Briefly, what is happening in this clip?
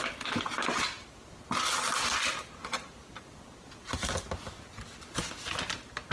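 Crinkling of a foil seasoning packet and a plastic zip bag, with small scrapes and clicks of a spoon as chicken stock powder is scooped out and tipped in. The noises come in short irregular bursts with quiet gaps between them.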